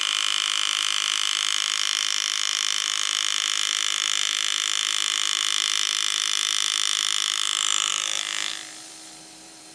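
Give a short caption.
Pneumatic hand-engraving handpiece running with a steady buzz as its graver cuts into a coin.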